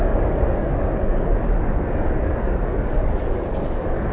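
Steady low rumbling roar of a volcanic fissure eruption, an even rush of noise with no single event standing out.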